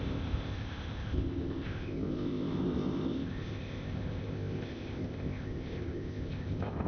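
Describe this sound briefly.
Husqvarna dirt bike engine running under way, its revs rising and falling again and again with the throttle, with wind noise over the microphone.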